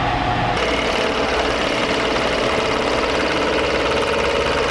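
Milling machine cutting metal: a steady spindle and cutter hum with a higher whine over it. The tone changes abruptly about a second in.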